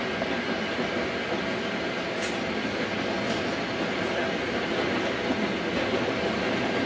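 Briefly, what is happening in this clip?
New York City subway train running, heard from inside the car.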